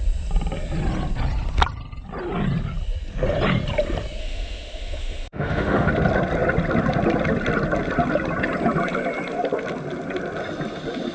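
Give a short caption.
Repeated low animal roars with a steady rumble underneath.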